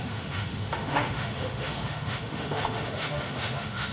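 Kittens suckling and shifting against a nursing dog on a plastic tarp: soft irregular clicks, two or three a second, and rustling over a low steady hum.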